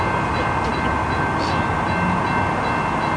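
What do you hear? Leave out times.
Steady rumble of idling diesel engines around a stopped freight train, with faint steady high whining tones.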